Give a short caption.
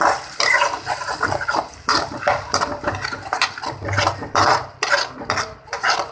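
Metal spatula scraping and clinking against a metal kadhai as onion paste is stirred in hot oil.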